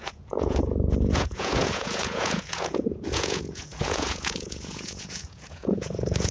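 Domestic cat purring close to the microphone, coming in swells about a second or so long with short gaps between them, with small clicks and crackles over the purr.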